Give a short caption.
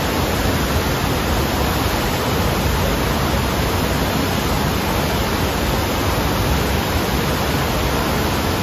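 Steady rush of the thin sheet of water that an indoor wave-surfing machine pumps up its padded slope, a loud, even noise.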